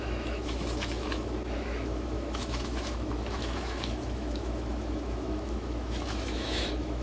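A fork stirring and lifting saucy glass noodles (dangmyeon) with rice cakes in a paper bowl: faint wet squelching and small scattered clicks over a low steady hum.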